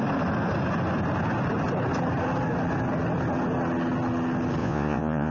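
Kiddie roller coaster train rolling along its steel track, a steady rumbling noise with a humming tone that comes in about halfway through as the train comes round toward the track near the camera.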